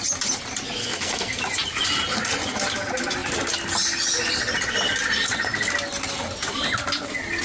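Caged songbirds chirping and calling, with a rapid trill from about two and a half seconds in that lasts about three seconds. Scattered clicks and rattles come from the cage as a hand reaches in after a bird.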